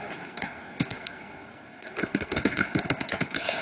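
Typing on a computer keyboard while entering a spreadsheet formula: a few scattered clicks in the first second, then a quick run of keystrokes in the second half.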